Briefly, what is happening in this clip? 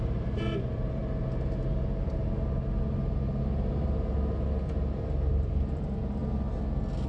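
Road vehicle engine and road noise running steadily.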